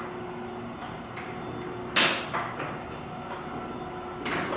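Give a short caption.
Elevator car travelling up its hoistway, heard from the car roof.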